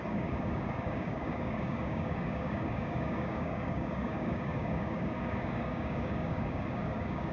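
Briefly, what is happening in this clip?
DB Class 401 ICE 1 power car standing at the platform with its cooling fans and auxiliary machinery running: a steady hum with several held tones over an uneven low rumble.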